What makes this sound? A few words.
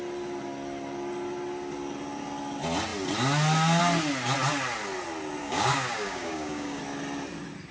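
power saw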